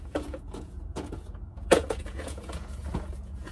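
Cardboard boxes and small items being handled and shuffled, rustling and clattering, with a sharp knock at the start and another about one and a half seconds in, over a steady low hum.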